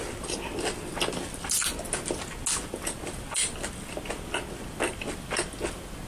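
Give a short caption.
Close-up eating of a fried chicken drumstick: bites into the coated chicken and chewing, with many short, sharp crunches and clicks scattered through.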